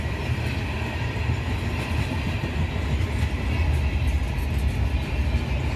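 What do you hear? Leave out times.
Loaded container freight cars rolling past on steel rails.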